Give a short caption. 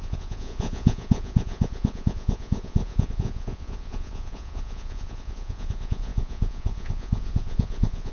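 Fingertips rubbing soft oil pastel across a black-painted MDF chalk board, blending the colours with quick repeated rubbing strokes that come in spells, over a low steady hum.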